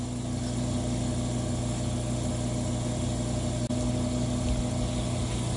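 A steady low electrical hum, as from a motor or pump running nearby, unchanging throughout.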